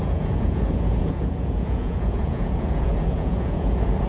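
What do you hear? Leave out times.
Rail-laden flat wagons of a work train rolling slowly out of a tunnel, with the steady low rumble of the DF4B diesel-electric locomotive pushing them from inside the tunnel.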